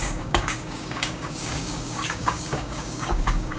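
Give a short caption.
A person chewing and eating close to the microphone, with irregular wet mouth clicks and smacks; the food is bacon kimchi fried rice and dumplings.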